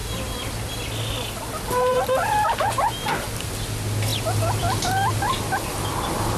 Evening recording of Chickens inside a Chicken Pen at Falatados village made by the soundscape team of E.K.P.A. university for KINONO Tinos Art Gathering.
Tinos, Greece, July 2018